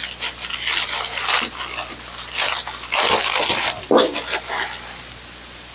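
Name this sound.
plastic packaging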